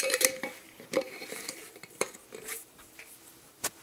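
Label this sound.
dishes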